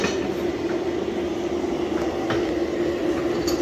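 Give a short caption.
Steady hum of blacksmith-shop machinery running, with a few sharp metal clinks of tongs and steel against a leg vise.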